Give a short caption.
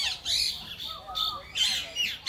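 Monkeys calling in quick runs of short, high-pitched squeals and shrieks that slide up and down in pitch, with brief pauses between runs.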